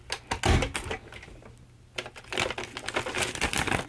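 A FoodSaver vacuum sealer's pump hum cuts off at the very start, then a single sharp click comes about half a second in. From about two seconds in the plastic vacuum bag crinkles and crackles as it is handled.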